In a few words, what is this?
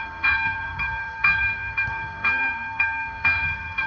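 crossing bell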